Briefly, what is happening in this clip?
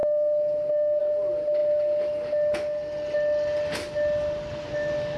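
A diesel train running close by: a steady high-pitched whine held throughout over a rumbling noise, with a few sharp clacks of wheels over rail joints.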